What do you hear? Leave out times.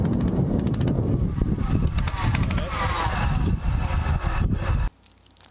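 Golf cart rattling on a rough dirt track.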